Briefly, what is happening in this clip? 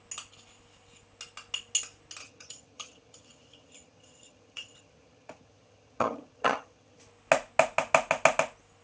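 Potato masher working boiled potatoes and pumpkin in a glass bowl, knocking and clinking against the bowl. The strokes come scattered.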